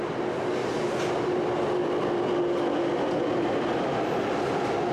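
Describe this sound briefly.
NJ Transit Arrow III electric multiple-unit train passing along the platform: wheels rumbling on the rails with a wavering motor whine.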